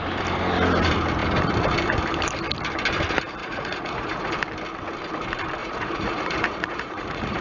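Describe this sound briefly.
Steady road and wind noise from a bicycle rolling along a paved road.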